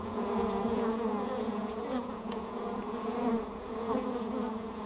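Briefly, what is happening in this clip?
Honeybees buzzing at the entrance of their hive, close to the microphone: a steady, layered drone that swells and fades as bees fly past.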